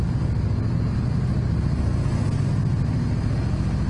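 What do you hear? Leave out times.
Yamaha Drag Star 650's air-cooled V-twin running at low speed and idle, a steady, fast-pulsing low rumble.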